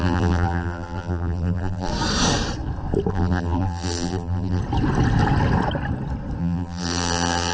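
Underwater scuba sound: a diver's regulator hissing in three short breaths, over the steady low gurgle and rumble of bubbles and water moving past the camera.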